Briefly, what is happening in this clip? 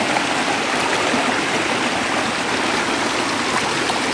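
A rocky stream rushing and splashing over boulders and small cascades, a steady rush of water.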